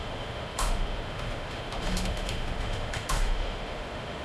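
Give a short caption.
Computer keyboard being typed on slowly.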